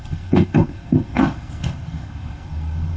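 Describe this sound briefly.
Tarot cards being handled and shuffled: a scatter of short separate card clicks and slaps at an uneven pace.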